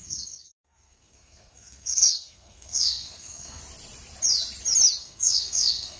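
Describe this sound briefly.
Female white-eye (pleci) calling.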